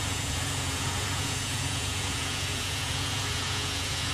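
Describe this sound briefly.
Tormach 770M CNC mill cutting 6061 aluminum with a three-flute end mill as it helixes into a hole: a steady low machine hum under a loud, even hiss of flood coolant spraying over the part.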